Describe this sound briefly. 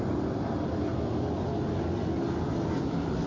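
A field of 305 cubic-inch V8 sprint cars running together on the track, a loud, steady drone of many engines whose pitch wavers slowly up and down as they circle.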